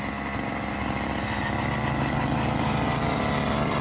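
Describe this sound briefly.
Shoulder-carried brush cutter cutting wheat.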